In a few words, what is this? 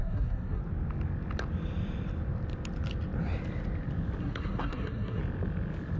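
pliers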